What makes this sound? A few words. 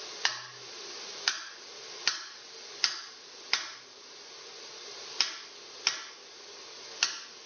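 hammer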